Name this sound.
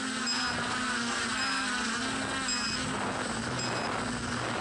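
motor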